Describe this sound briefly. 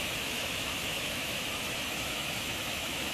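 Waterfall pouring into a rock pool: a steady, loud rush of falling water.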